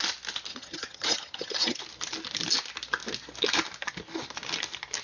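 Foil wrapper of a Panini Player of the Day trading-card pack being torn open and crinkled by hand, with irregular crackles throughout; the loudest comes a little under three seconds in.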